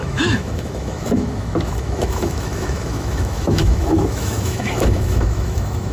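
Footsteps knocking on wooden dock stairs, a few irregular thuds as a heavy load in a plastic garbage bag is carried down, over a low steady hum.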